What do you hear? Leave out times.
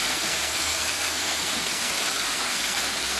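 Water jets of a ground-level fountain shooting up from a metal floor grate and splashing back down onto it: a steady rush of falling water.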